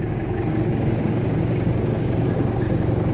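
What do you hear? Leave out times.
Steady low mechanical hum of workshop machinery running without a break.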